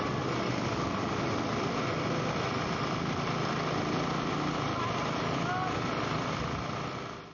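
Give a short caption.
Komatsu hydraulic excavator's diesel engine running steadily while it digs, a constant low engine note under outdoor noise.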